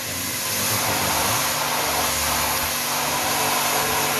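Water jet spraying onto the fins of an outdoor AC condenser coil during a water wash: a loud, steady rushing hiss over a low motor hum.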